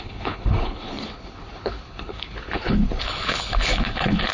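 A soft knock a little under a second in, then crinkling and rustling in the second half as a sealed, plastic-wrapped pack of wood shavings is handled.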